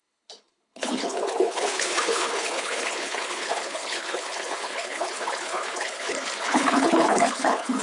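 A 2006 Crane Plumbing Atlas toilet flushing. A brief click comes first, then water rushes into the bowl about half a second in, with a louder surge near the end before it drops to a quieter, steady rush.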